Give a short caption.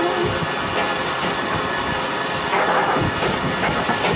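Steam locomotive hissing steam steadily.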